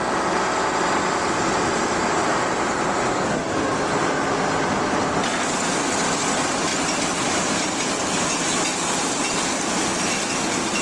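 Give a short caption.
Combine running with its Drago corn head engaged: a steady machine hum with a dense rattle of chains and drives.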